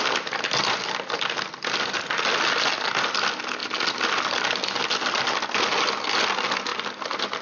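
Dozens of small plastic ink-sample vials being stirred and shuffled by hand in a plastic storage box: a dense, continuous clatter of plastic tubes and caps knocking and sliding against one another.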